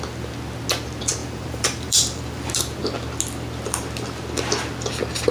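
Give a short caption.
Close-up eating of a crab and shrimp boil: scattered sharp clicks and smacks of shell being picked apart and meat eaten off the fingers.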